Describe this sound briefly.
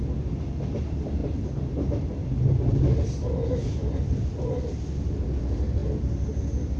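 ES2G Lastochka electric train heard from inside the carriage while running at speed between stations: a steady low rumble of the running gear on the track.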